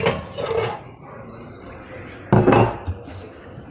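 Glasses and dishes clinking and clattering in a plastic dish drainer as a hand picks one out, with a louder clatter about two and a half seconds in.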